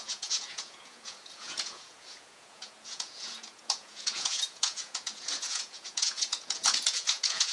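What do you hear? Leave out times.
A Staffordshire bull terrier and a Jack Russell terrier play fighting on a wooden floor.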